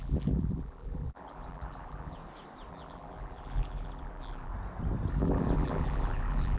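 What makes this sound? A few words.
songbird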